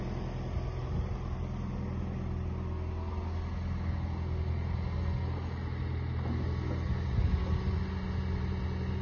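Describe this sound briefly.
Diesel engine of a Sany SY80U tracked excavator running steadily while the upper structure slews round and back, with a few sharp knocks now and then.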